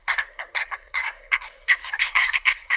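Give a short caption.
Western jackdaws calling.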